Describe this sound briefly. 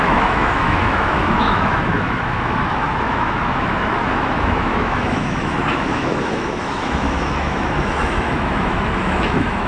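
Rumble of passing vehicles and general street noise.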